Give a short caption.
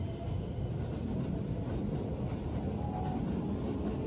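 Keikyu electric train pulling out of the station along the platform.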